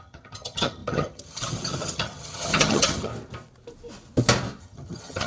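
Clattering, knocking and rustling as a large steel cooking pot, wooden boards and cloth and plastic sacks are shifted and poked with metal snake tongs, with a couple of sharp knocks near the end.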